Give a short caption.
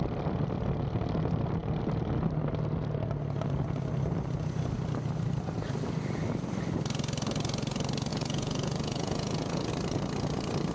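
Go-kart engine running steadily, its revs rising and falling a little over a continuous low drone. A high hiss comes and goes over it.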